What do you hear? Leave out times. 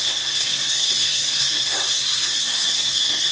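Steady, high-pitched drone of an insect chorus.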